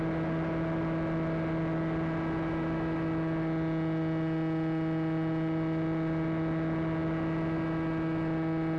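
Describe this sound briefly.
Radio-controlled model airplane's motor and propeller running at steady throttle, loud and close through the onboard camera's microphone: one steady drone that holds its pitch.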